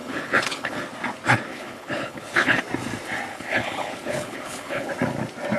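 African wild dogs giving short, high-pitched twittering calls, scattered irregularly, while the pack attacks a wildebeest.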